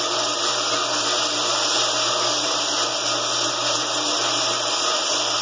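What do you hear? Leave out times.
Electric floor buffer running steadily, stripping old finish and paint off a floor.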